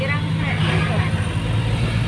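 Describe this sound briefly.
Car engine and road noise heard inside the cabin of a moving car.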